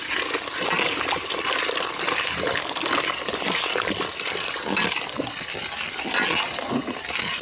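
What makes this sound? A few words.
liquid pouring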